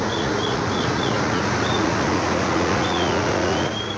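A motor or machine running steadily with a low hum and hiss, with high short chirps repeating about three times a second over it and one longer gliding chirp after about three seconds. The hum and hiss fade near the end.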